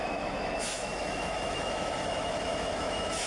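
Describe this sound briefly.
Freightliner Class 66 diesel locomotive passing close by at low speed, its EMD two-stroke diesel engine running, with a steady high squeal from the wheels on the rails that slowly shifts in pitch.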